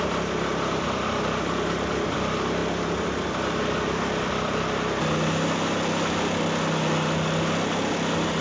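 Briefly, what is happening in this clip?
Small stationary engine driving a wooden cassava grater, running steadily at a loud level while cassava roots are fed into the grating drum; its pitch shifts a few times.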